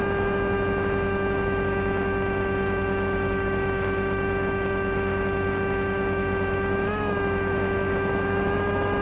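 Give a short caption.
Brushless electric motor and small propeller of a Wing Wing Z-84 flying wing, a steady whine at low cruise throttle.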